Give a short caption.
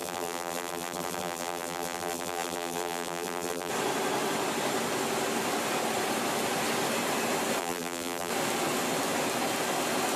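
Web printing press running, printing a continuous sheet of paper: a steady, rapid mechanical clatter with a few constant tones over it, unchanging in level.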